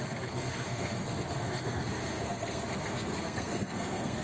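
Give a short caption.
Steady running noise of a passenger train from aboard a moving carriage.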